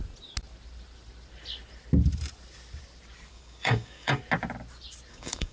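Several sharp knocks and clunks of parts being handled in a car's boot around the removed tailgate gas strut, loudest about two seconds in and again past the middle, with a short cluster of smaller knocks after it. Birds chirp faintly in the background.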